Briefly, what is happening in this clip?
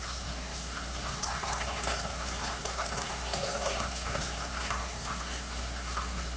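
Aquarium water splashing and gurgling as a battery-operated gravel siphon draws water and a hand moves through the plants.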